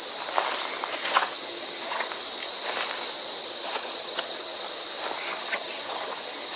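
A steady, high-pitched chorus of insects in the woods, with the soft footsteps of someone walking along a leaf- and needle-strewn trail.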